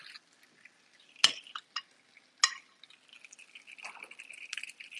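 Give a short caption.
Marinated barnyard-millet dhokla slabs sizzling as they are laid on a thoroughly preheated grill pan.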